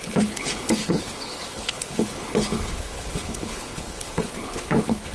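Hands kneading a stiff flour-and-water dough in a carved wooden bowl: irregular soft knocks and pats as fingers press the dough against the wood.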